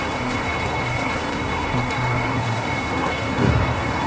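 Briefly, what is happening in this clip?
Batter-coated banana pieces frying in hot oil in a non-stick pan, sizzling steadily.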